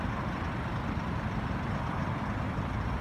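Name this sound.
coach engine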